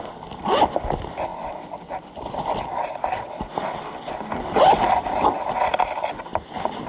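Handling noise close to the microphone: a bag and small objects rustling and knocking irregularly as they are picked up and moved, with a louder burst of rustling about five seconds in.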